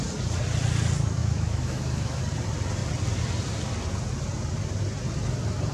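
A steady low engine rumble, with a hiss above it that grows brighter for a moment about half a second in.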